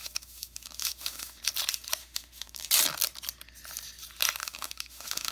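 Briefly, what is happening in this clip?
Baseball card pack wrapper crinkling and tearing as it is ripped open by hand: a run of sharp crackles.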